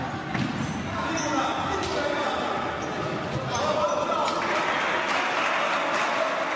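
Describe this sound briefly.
Players' shouts and voices echoing in an indoor sports hall, with several short knocks of a futsal ball being kicked and bouncing on the hard court.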